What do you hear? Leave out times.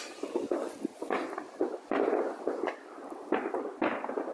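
Fireworks going off.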